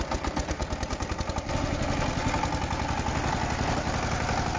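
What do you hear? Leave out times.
Single-cylinder horizontal diesel engines being started and run.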